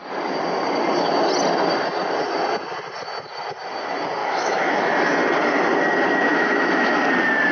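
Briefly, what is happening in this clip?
Jet engines of a twin-engine airliner on final approach with gear down, their roar building as it comes overhead.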